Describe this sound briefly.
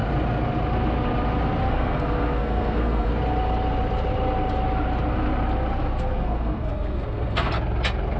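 UTB Universal 650 tractor's four-cylinder diesel engine running, heard from inside the cab.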